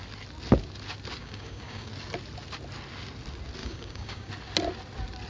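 Dry, gritty sand-cement block being crumbled by hand, with loose sand and crumbs trickling and crackling. A sharp thump about half a second in is the loudest sound, with a few more knocks near the end.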